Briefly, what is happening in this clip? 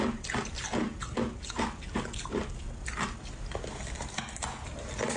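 Person biting into and chewing a large block of hard clear ice.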